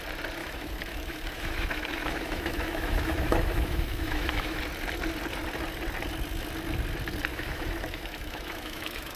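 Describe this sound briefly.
Scott Genius full-suspension mountain bike rolling fast down dry dirt singletrack: tyres running on dirt with chain and frame rattle and wind rush.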